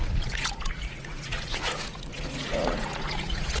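Water splashing, trickling and dripping as hands swish blanched tteumbugi seaweed (a brown seaweed) around a basin of cold rinse water and lift it out, dripping, into a basket. The sound comes as irregular small splashes.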